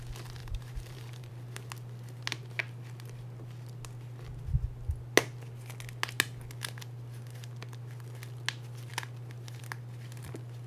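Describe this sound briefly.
Reformed gym chalk blocks squeezed and crumbled by hand: scattered sharp crunches and crackles.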